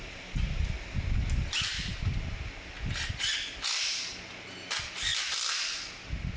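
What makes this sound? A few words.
power drill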